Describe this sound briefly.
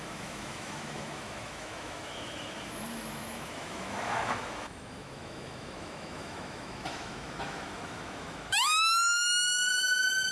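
Road traffic.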